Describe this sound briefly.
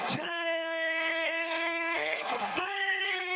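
A ring announcer's voice drawing out the winner's name in long held calls.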